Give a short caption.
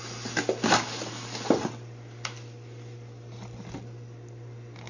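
A cardboard shipping box being opened by hand: scattered bursts of packing tape being cut and torn and cardboard flaps rustling, with foam packing peanuts shifting inside. A steady low hum runs underneath.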